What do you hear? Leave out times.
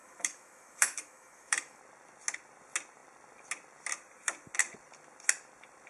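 Beads of a Chinese abacus (suanpan) being flicked up and down by fingers while adding the numbers one to twenty-four.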